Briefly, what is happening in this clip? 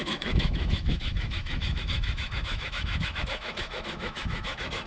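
Small handsaw sawing a row of stop cuts across a birch spoon blank in quick back-and-forth strokes.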